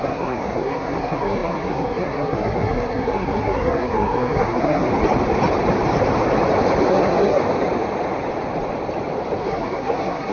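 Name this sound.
surf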